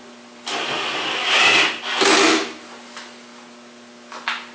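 Screw gun briefly driving a fine-thread screw into the plastic case of a garage door opener for about a second and a half, followed by a loud knock. A faint steady hum runs underneath.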